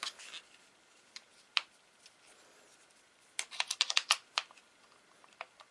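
Sharp clicks and taps of an Olight PL-1 weapon light being handled and fitted onto a pistol's accessory rail: a few scattered clicks, then a quick run of clicks about halfway through as it slides on and locks into place, and a couple more after.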